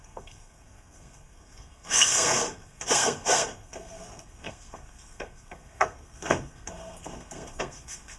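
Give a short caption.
Corded electric drill run in several short bursts, working into a hardwood box side.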